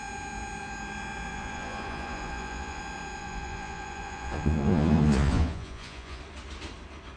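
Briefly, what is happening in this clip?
HÉV suburban train door-closing warning.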